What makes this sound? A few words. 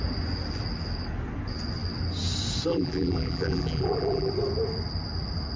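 cricket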